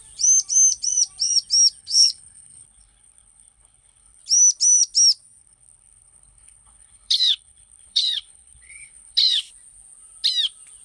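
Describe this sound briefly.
Bar-winged prinia (ciblek) singing.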